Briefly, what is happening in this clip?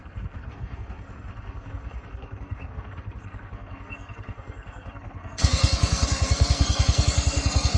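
Half-scale Case 65 HP steam traction engine running.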